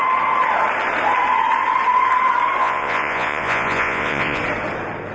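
Crowd applauding after a fighter is announced, the clapping dying down near the end.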